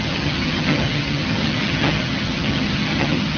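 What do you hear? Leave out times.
A vehicle driving through rain: a steady engine hum under a constant hiss of rain and tyres on the wet road.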